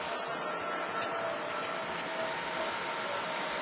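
Steady city street noise: a low wash of traffic with a faint steady hum running through it.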